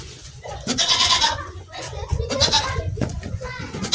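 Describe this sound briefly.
Barbari goats bleating repeatedly.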